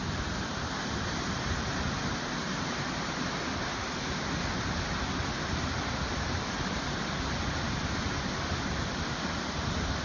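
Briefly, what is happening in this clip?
Wind on the microphone outdoors: a steady rushing hiss with low, uneven buffeting rumble.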